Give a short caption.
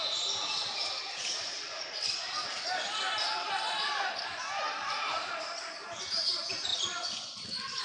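Game sounds of a basketball game in a large echoing gym: a basketball bouncing on the hardwood court and players' feet on the floor, with indistinct voices of players and spectators calling out.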